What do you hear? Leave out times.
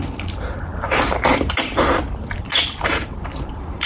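Wet chewing and lip-smacking from a person eating fish curry and rice with his hand.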